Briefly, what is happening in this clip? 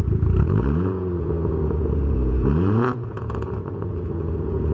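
A turbocharged 2.0-litre Z20LET four-cylinder engine in a tuned Vauxhall Astra van starts up.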